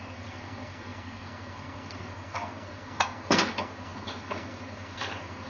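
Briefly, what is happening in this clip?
Sliced wiener sausages sizzling in hot oil in a nonstick frying pan.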